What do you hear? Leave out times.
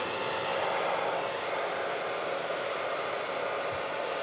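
Delta Lux handheld hair dryer running, blowing a steady rush of air through a woman's long hair.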